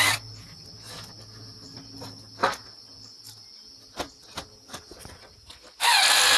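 Cordless drill driving screws into wood framing in two short runs: one ending just after the start and one of about a second about six seconds in, its pitch falling slightly; a few light knocks and clicks between.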